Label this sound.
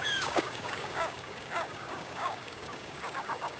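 gull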